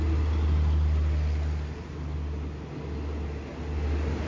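State Railway of Thailand passenger coaches rolling slowly past as the train pulls out of the station: a steady low rumble that dips briefly about two and three seconds in.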